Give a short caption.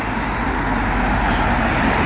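A car approaching along the street, its road noise growing steadily louder.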